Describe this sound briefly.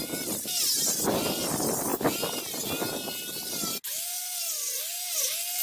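Electric disc sander with a coarse round sanding disc grinding weathered, blackened wood off a hanok's pillars and rafters.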